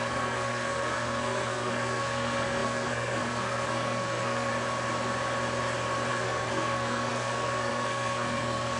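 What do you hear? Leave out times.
Steady machine hum with a thin high whine over a soft hiss, unchanging throughout.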